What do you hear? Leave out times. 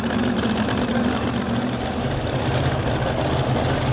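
Supercharged V8 of a front-engined slingshot dragster idling with a rough, steady lope.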